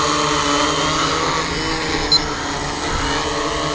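Homemade quadcopter's four electric motors and propellers whining steadily as it flies low, the pitch wavering a little as the throttle is worked.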